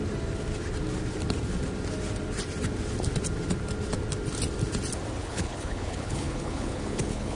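A wooden digging stick striking and scraping into loose forest soil, with irregular soft knocks and crunches over a steady background hiss.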